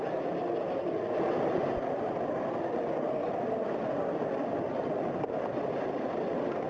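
American Flyer S gauge model trains running on the layout's track: a steady whir and rumble of locomotive motors and wheels on the rails.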